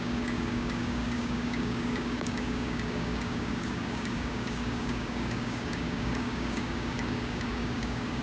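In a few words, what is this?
inspection equipment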